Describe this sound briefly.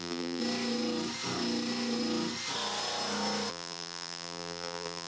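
Power sander running on the dented steel side panel of a Porsche 991 GT3 RS, a steady high whine with the grit rubbing the metal.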